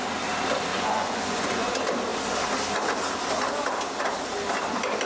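A metal ladle stirs and scrapes thick gravy in a steel frying pan on a high gas flame, knocking against the pan again and again with sharp clicks. Under it runs a steady low roar.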